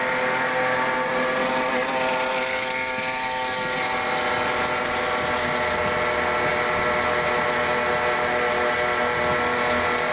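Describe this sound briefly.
A Holden HQ race car's straight-six engine running hard at steady, near-constant revs, heard from inside the cabin.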